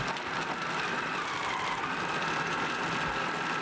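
Electric food processor running steadily with a whine, its blade chopping raw chicken thigh pieces into mince.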